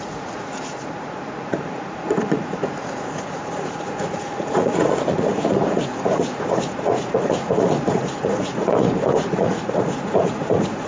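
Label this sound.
screws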